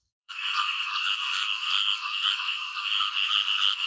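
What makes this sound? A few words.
frog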